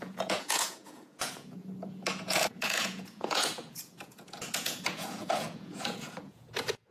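Irregular clicks, taps and light knocks of a walnut block and other wooden pieces being handled and set down on the aluminium table of a stopped table saw, coming in quick clusters with short pauses.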